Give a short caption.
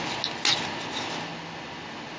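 Scissors snipping paper.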